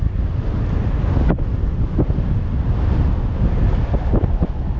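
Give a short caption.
Wind buffeting the microphone of a camera on a moving bike, a heavy, continuous rumble.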